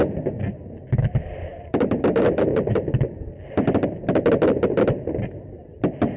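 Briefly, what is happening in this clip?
Fireworks display firing at close range.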